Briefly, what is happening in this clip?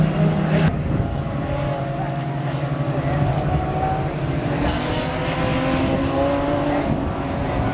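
Several BMW E36 3 Series race cars' engines revving hard, their notes overlapping and rising and falling as the cars accelerate, lift and change gear through a corner.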